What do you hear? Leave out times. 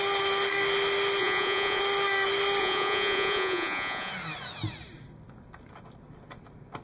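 Dremel rotary tool with a small cutting wheel running at a steady high speed, trimming a plastic tube inside a model engine bell.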